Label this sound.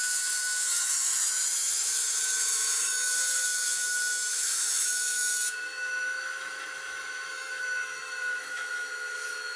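steam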